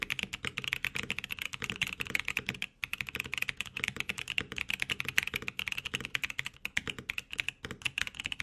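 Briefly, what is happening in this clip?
Typing on an RNDKBD PLA60 60% gasket-mount mechanical keyboard with a POM plate, no case or plate foam, and stock Gazzew Boba U4T tactile switches. A few separate keystrokes come first.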